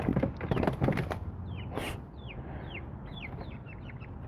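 Chickens giving rapid, repeated short high calls that fall in pitch, the agitated calling of hens frightened after a skunk attack. Scuffling clicks sound in the first second or so, with a brief rustle about two seconds in.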